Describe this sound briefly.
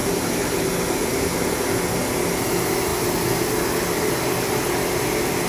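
CNC lathe turning a long shaft under coolant spray: a steady machine hum with a few held tones.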